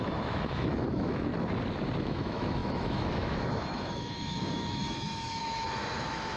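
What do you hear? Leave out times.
ZipRider zipline trolley running along its steel cable: a thin whine that falls slowly in pitch through the ride, under loud wind rushing over the microphone that rises and dips.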